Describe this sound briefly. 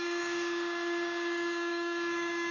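Table-mounted router running at speed with a flush-trim bit, trimming glued-on purpleheart flush with the jaw: a steady, even high whine.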